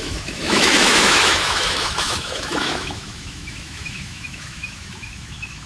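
Small sea wave washing in over a pebble shore, swelling about a second in and fading over the next two seconds, with a couple of smaller washes after it.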